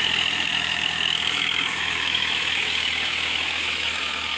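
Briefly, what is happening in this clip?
Farmtrac 45 PowerMaxx tractor's three-cylinder diesel engine running steadily under load while pulling a leveller across tilled soil.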